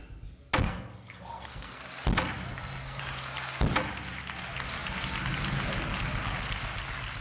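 A wooden gavel rapped three times on a pulpit, about a second and a half apart, formally opening the celebration, while a congregation applauds, swelling and then dying away.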